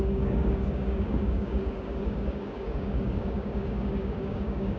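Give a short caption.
Tugboat's diesel engine running steadily underway: a low drone with a steady hum, over a continuous rush of water past the hull.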